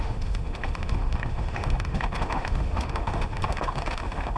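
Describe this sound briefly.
Mountain bike descending a rocky trail: tyres clattering over loose stones with rapid, irregular knocks and rattles from the bike, over a steady low rumble.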